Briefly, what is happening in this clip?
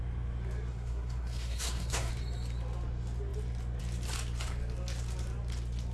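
Trading cards being handled on a table.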